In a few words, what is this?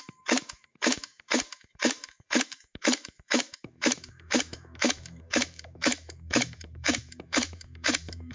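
airsoft rifle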